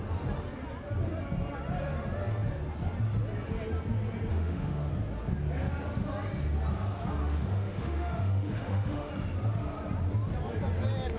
berlin: blücherstraße - the city, the country & me: carnival of cultures
soundwalk during the carnival of cultures
the city, the country & me: june 12,2011
Berlin, Germany, 12 June, 22:31